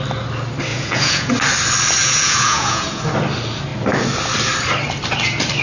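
Breathy hiss of air being blown into a rubber balloon, in two long bursts, with a few short sharp clicks from handling the rubber.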